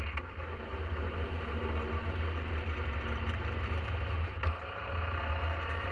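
Vauxhall 2.0-litre four-cylinder engine of a rally car heard from inside the cabin, running under load and dropping a gear from third to second on a sequential gearbox. A few short clicks come just after the start and a sharp knock about two-thirds of the way in.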